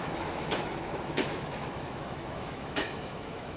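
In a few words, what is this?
train wheels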